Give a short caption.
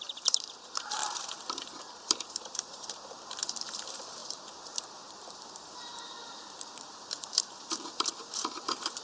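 Greenfinches pecking at peanuts in a mesh-bag feeder: irregular sharp tapping clicks of beaks on shells and netting, with short high chirps now and then.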